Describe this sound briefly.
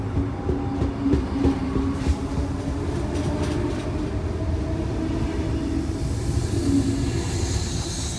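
Sydney Trains double-deck electric train running past a platform, wheels clicking over the rail joints with a steady rumble.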